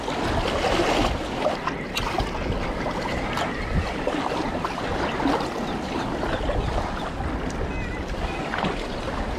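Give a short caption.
Choppy sea water splashing and lapping against a sea kayak's hull as it is paddled.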